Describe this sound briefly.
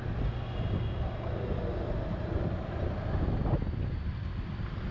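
Wind buffeting the microphone of a moving motor scooter, with the scooter's small engine humming steadily underneath.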